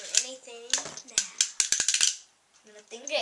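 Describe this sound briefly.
Metal Beyblade spinning tops knocking together in a plastic stadium, giving a few sharp clicks.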